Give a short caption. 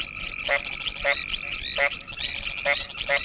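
Frogs of several kinds calling in a chorus. A few long calls open it.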